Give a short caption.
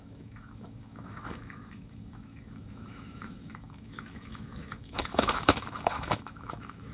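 Kittens chewing raw liver: faint chewing and clicks in bouts.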